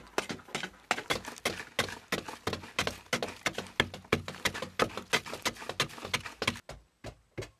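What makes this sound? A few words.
digging tool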